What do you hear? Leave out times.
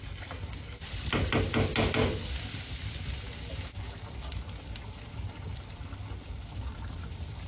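Cooking at a cast iron pot over a fire.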